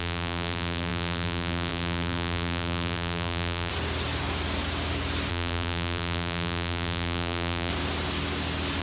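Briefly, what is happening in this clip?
Jim Coleman WaterWizard 1.0 automatic car wash running a cycle.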